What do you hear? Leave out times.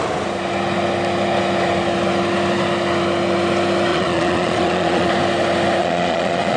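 Massey Ferguson 2270XD large square baler and its tractor running in the field, a steady drone with a whine.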